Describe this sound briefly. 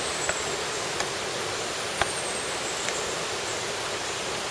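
Shallow forest stream rushing over a rocky riffle, a steady hiss. A few sharp clicks and two faint, high falling whistles sound over it.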